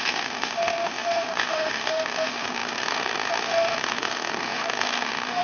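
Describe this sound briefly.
MIG welder arc crackling steadily as a bead is run on a steel reinforcement plate on an Eaton truck rear axle housing.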